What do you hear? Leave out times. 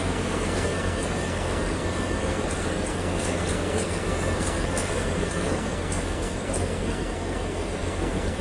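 Cable-making machinery running steadily: a constant drone with a low hum under it and occasional light clicks.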